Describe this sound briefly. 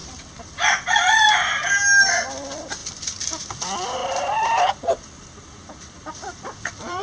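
Roosters crowing again and again, with hens clucking.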